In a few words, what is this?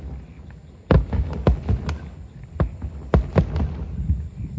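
fireworks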